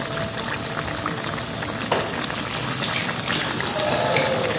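Battered banana fritters deep-frying in hot oil in a wok: a steady crackling sizzle of many small pops.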